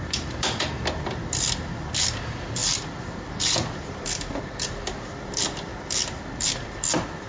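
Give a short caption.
Hand ratchet turning throttle-body mounting bolts.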